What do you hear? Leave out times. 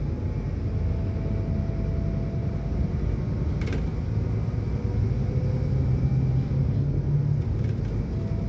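Steady low rumble of a moving road vehicle heard from inside its cabin.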